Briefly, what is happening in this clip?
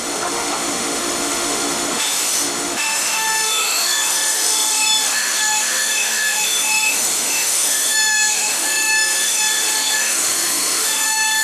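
Hitachi CB75F band saw with a 3-inch, 1-tooth-per-inch blade ripping rough-sawn white oak boards: a continuous rasping cut through the wood.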